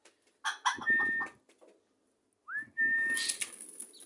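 A person's whistled feeding call to chickens: a short whistle about a second in, then a longer note that glides up and holds steady, with a brief hiss after it. It is the call the hens have learned to link with being fed.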